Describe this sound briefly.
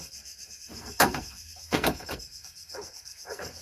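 Hand tools and plastic car front-end parts being handled: irregular clicks, knocks and short scraping and rubbing noises as a screwdriver and hands work on the bumper and the radiator and condenser area.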